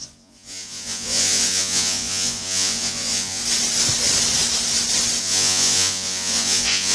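Thin plastic bag crinkling and rustling as it is handled close to the microphone, with a steady low hum underneath.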